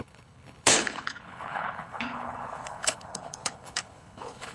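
A single shot from a Davey Crickett .22 single-shot bolt-action youth rifle: one sharp crack about a second in. It is followed by a string of metallic clicks and clacks as the rifle is lifted and the bolt is worked to clear the spent case.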